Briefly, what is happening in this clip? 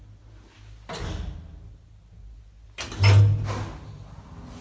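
Old Schlieren traction elevator car.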